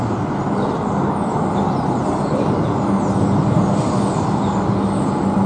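Comeng electric suburban train creeping into a station platform: a steady rumble of wheels and running gear with a low hum, plus faint high-pitched squeals.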